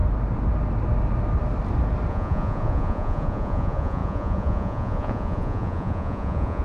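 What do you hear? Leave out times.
Downtown street ambience: a steady rumble of traffic with a faint engine hum.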